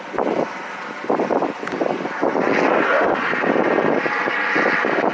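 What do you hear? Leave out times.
Wind buffeting the microphone in irregular gusts and knocks.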